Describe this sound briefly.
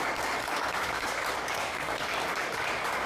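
Audience applauding: many hands clapping in a dense, steady stream of sharp claps.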